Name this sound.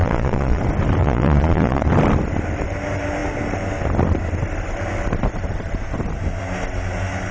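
FPV aircraft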